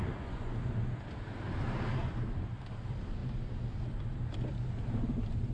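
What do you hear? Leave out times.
2011 Volkswagen GTI's turbocharged 2.0-litre four-cylinder, running a stage 2 tune, pulling on the road as heard from inside the cabin, with road and tyre noise. The engine sound dips briefly a few times.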